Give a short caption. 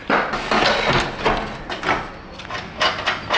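Irregular clanks, knocks and clicks of hand tools and metal parts as an ABS brake module is fitted in place.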